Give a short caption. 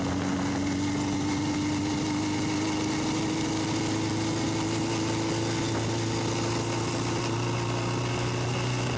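Motorcycle engine running at low revs with a few small throttle blips.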